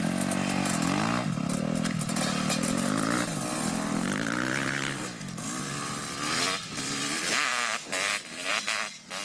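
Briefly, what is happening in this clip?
Kawasaki KX250 two-stroke and KX250F four-stroke dirt bike engines running and being revved while the bikes stand side by side, the pitch rising and falling again and again.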